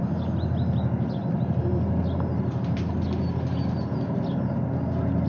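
Long freight train rumbling steadily in the distance as it pulls its loaded wagons, with birds chirping close by.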